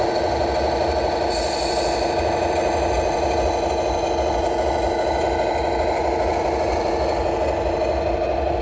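Radio-controlled scale model truck running with a steady engine sound, a low rumble under a constant hum.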